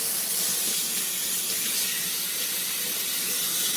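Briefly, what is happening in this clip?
Water running steadily from a kitchen tap into a stainless steel sink.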